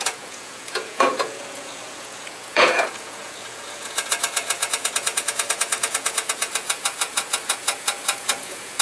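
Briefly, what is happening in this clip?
Pancakes frying in an oiled non-stick pan with faint sizzling. Two sharp knocks come early on.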